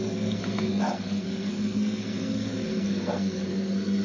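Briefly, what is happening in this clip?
Radio-controlled King Tiger tank model's sound unit playing a steady, simulated tank-engine rumble while the model drives, its swells matched by the proportional smoke unit's exhaust puffs.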